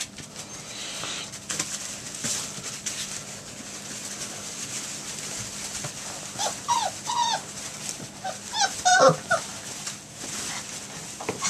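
Retriever puppies, nearly six weeks old, playing and tugging at a leash: two clusters of short high yips and whines past the middle, with scuffling in wood-shaving bedding between them.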